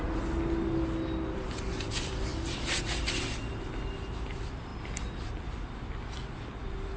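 Outdoor city ambience: a low rumble of distant traffic with a faint steady hum, and a brief hissing rustle about two and a half seconds in.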